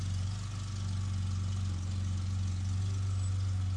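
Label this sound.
car engine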